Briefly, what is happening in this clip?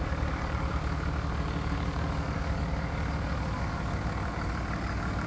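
1999 Cummins ISB 5.9-litre inline-six turbodiesel running at idle, with a steady diesel clatter.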